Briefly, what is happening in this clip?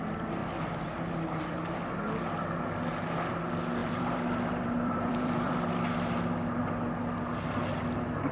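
Motorboat engines running on open water, a steady drone over wind noise on the microphone.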